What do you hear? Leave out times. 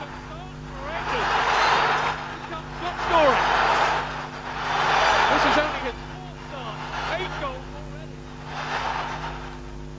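Large football stadium crowd cheering and singing after a goal.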